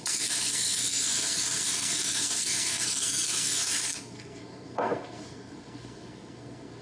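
Aerosol cooking spray hissing from the can into a glass baking dish: a short burst, then one long steady spray of about four seconds that cuts off. About a second later comes a single sharp knock.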